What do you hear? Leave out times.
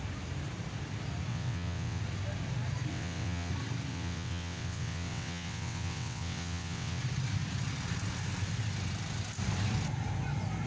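Potato chips deep-frying in hot oil in steel fryer pots: a steady bubbling sizzle over a continuous low rumble.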